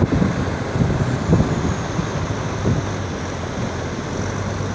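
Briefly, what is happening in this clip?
Wind gusting on the microphone over the steady wash of surf, with a tractor's engine running low and steady underneath.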